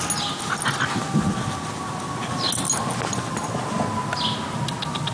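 Two small poodle-mix dogs playing, heard faintly as scuffling and light clicks. There is one sharper click about two and a half seconds in and a quick run of ticks near the end.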